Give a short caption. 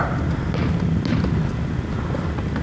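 A basketball bouncing on an asphalt driveway.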